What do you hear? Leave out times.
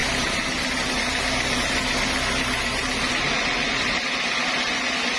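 Vertical band sawmill running, a steady loud machine whir with a hiss.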